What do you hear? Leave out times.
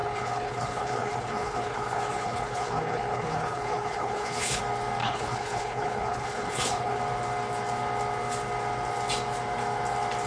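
Carnivore 1-horsepower electric meat grinder running with a steady hum as it pushes ground pork slowly through a stuffing tube into a casing. A few light clicks are heard now and then.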